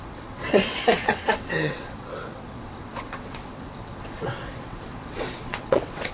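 A series of sharp clanks and knocks in two bunches, about half a second in and again near the end, over a quiet room; no engine is running.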